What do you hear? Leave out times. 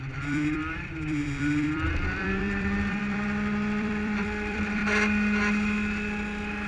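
Malossi-kitted 50cc two-stroke racing scooter engine heard from onboard, held at high revs.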